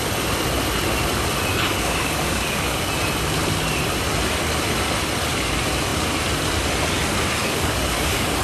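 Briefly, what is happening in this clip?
Steady rushing outdoor background noise, even and hiss-like.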